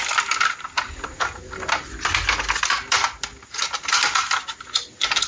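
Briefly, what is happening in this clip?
Irregular small clicks and taps of a diecast metal model pickup truck being handled, its plastic doors and parts clicking as they are moved and snapped shut.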